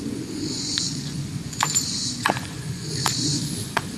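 About five faint, sharp metallic clicks from handling a Smith & Wesson M1917 revolver, the loudest about halfway through, over a steady pulsing chorus of insects.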